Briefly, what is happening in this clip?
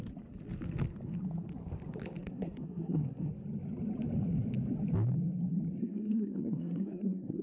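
Swimming-pool water heard from underwater: a loud, muffled, churning rumble as swimmers with fins kick and move past, with scattered sharp clicks and knocks.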